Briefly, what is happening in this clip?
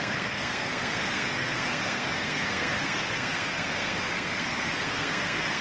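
Steady din of a running chana dal mill plant: electric motors, blowers and grain-handling machines running together as one even roar. It does not change in level.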